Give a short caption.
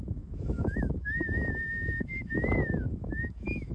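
A person whistling a slow tune: held notes that slide up and down between pitches, with short breaks between phrases. Underneath runs a loud, uneven low rumble on the microphone.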